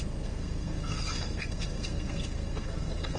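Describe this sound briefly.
Close-up chewing of a small cheesy pizza puff, with scattered small wet mouth clicks and crackles, over a steady low car-cabin rumble.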